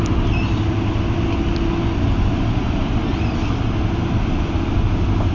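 Tugboat's diesel engines running steadily under way, a low rumble with a steady hum over it.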